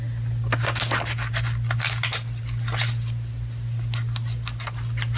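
Scissors snipping through a sheet of vinyl nail wraps: short, crisp cuts that come in small clusters about a second apart.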